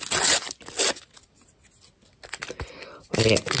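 A paper sticker packet being torn open by hand: a few short rips in about the first second, then quiet.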